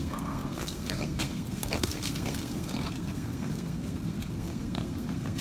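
Brown lemurs grunting softly, with scattered clicks and rustles from the animals climbing on the tree trunk.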